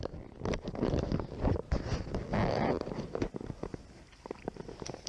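Close handling noise on a body-worn action camera: clothing rustling and rubbing against the microphone with a string of sharp knocks, a longer scraping rustle about two and a half seconds in, growing quieter over the last couple of seconds as a fishing rod is picked up.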